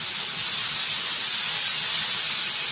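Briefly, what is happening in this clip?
Bottle gourd strips sizzling steadily in a frying pan, with a few sharp clicks scattered through the sizzle.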